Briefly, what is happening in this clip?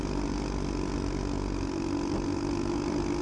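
Onboard sound of a Briggs & Stratton LO206 single-cylinder four-stroke kart engine running under load on track.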